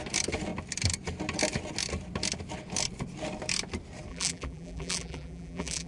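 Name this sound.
hand tools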